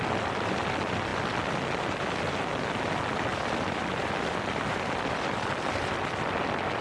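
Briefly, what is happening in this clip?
DJI Phantom 4 quadcopter in flight, heard from a camera mounted on the drone itself: a steady, loud rushing of propeller wash and wind blowing over the microphone.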